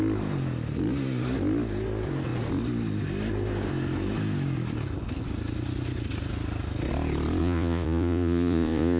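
KTM 450 SX-F single-cylinder four-stroke motocross bike ridden around a dirt track, heard from on board, its engine pitch rising and falling again and again with throttle and gear changes. The engine sound cuts off abruptly near the end.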